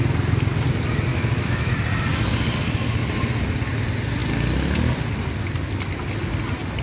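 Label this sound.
traffic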